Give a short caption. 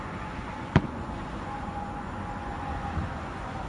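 Distant aerial fireworks shells bursting.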